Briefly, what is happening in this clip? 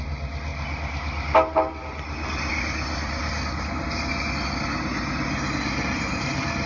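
Diesel locomotive running past close by with a steady low rumble.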